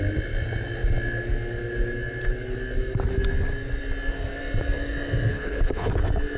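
Boat outboard motor running, heard underwater as a steady hum with several held tones. A few sharp clicks come about two and a half seconds in and near the end.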